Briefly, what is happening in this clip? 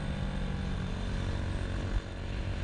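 Racing kart engine running hard.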